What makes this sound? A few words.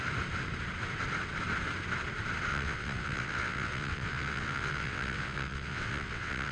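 wind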